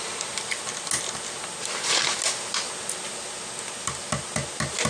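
Small plastic LEGO pieces being handled and snapped together: one sharp click about half a second in, some handling noise midway, then a quick run of small clicks near the end.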